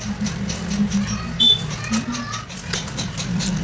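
Stiff paper card stock being handled, folded and opened as a cut-paper pop-up card: a run of small rustles, ticks and crinkles. About one and a half seconds in there is a brief, sharp high squeak, the loudest sound, over a low, steady hum.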